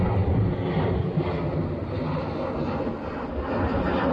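Twin-engine jet aircraft, a Boeing 737-based P-8 Poseidon, flying low overhead: a steady, deep jet-engine rumble.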